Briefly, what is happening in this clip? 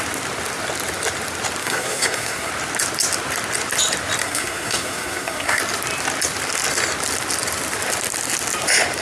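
Eating a shaobing flatbread sandwich filled with egg, sausage and pork tenderloin: chewing and biting, with irregular crisp clicks and crunches and a few louder bites spread through.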